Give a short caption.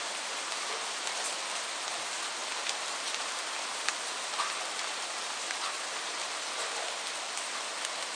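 Steady rain falling, a constant even hiss with many small scattered drop ticks.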